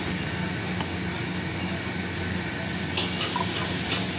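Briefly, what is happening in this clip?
Steady sizzle of a hot street-stall griddle over a low hum.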